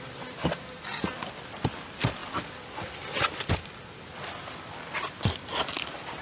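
Footsteps on a rainforest trail's soil and leaf litter: about eight uneven steps, some with a dry rustle of leaves. The heaviest steps fall about two and three and a half seconds in.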